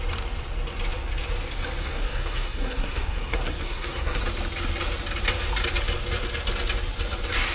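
Steady low mechanical rumble, with a few faint light clicks as a test-light probe is touched to the blade-fuse terminals in a truck fuse box.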